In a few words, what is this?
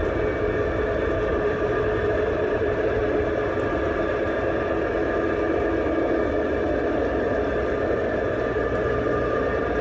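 model train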